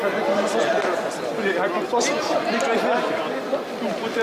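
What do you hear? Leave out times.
Indistinct voices of several people talking in a large hall, with a few scattered sharp knocks and clicks.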